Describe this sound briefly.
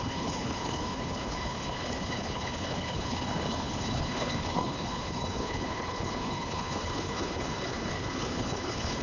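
UH-60 Black Hawk helicopter heard from inside the cabin in cruise flight: a steady, even drone of rotor and turbines with a constant high-pitched whine over it.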